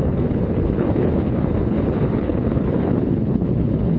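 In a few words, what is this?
wind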